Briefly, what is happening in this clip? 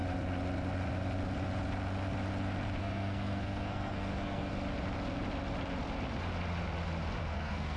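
Dune buggy engine running as the buggy drives.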